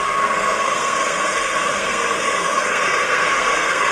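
Steady hiss of recorded box-fan noise from a white-noise sleep app, played through an iPhone 11's speaker.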